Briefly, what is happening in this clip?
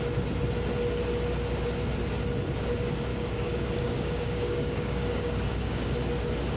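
Vaporetto waterbus diesel engine running with a steady droning hum and a deep rumble.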